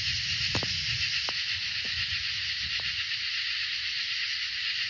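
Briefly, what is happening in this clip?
Steady, high-pitched chorus of night insects that runs on without a break, with a few soft low rumbles now and then.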